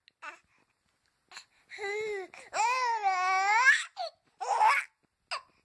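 Baby laughing in high-pitched squeals: a short one about two seconds in, a longer drawn-out one right after, and a brief burst near the end.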